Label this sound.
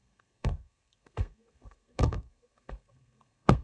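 handling noise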